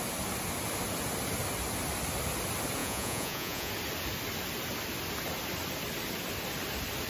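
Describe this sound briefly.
Rushing water of a mountain stream and its small waterfalls, a steady hiss.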